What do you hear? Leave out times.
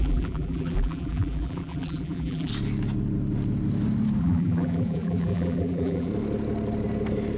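Lotus Evora GT's supercharged V6 idling steadily while it warms up from a cold start.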